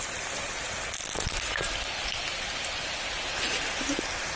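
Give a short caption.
Potato murukku frying in a kadai of hot oil.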